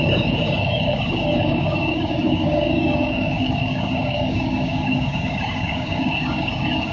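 A 3D-printer filament extrusion line running: a steady, dense machine hum with a steady high whine over it.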